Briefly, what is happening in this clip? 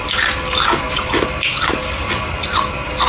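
Thin, hollow sheets of clear ice being bitten and chewed: a dense run of sharp, crisp cracks and crunches in quick, irregular succession.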